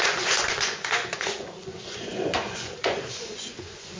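Scattered audience clapping that thins out and dies away over the first second or two, followed by a few isolated knocks.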